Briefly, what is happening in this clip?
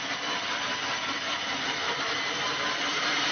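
Band sawmill running and sawing through a black acacia log: a steady hiss of the blade in the wood over the mill's motor hum.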